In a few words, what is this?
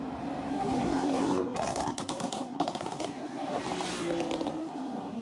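car engine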